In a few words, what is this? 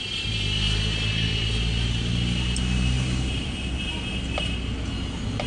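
vehicle engine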